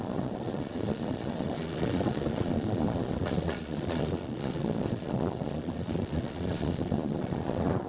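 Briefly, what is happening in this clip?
Passenger train running along the track, heard from beside a moving coach: a steady loud rumble of the wheels on the rails, with a few short sharp clicks.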